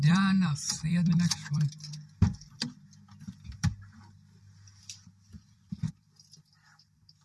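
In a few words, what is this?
car door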